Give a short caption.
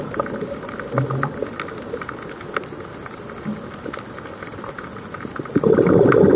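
A diver's scuba exhalation.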